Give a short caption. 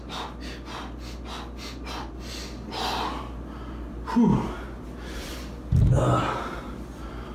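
A man breathing hard from exertion during high-rep light dumbbell raises.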